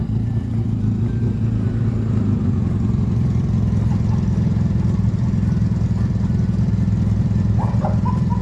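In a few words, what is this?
motorcycle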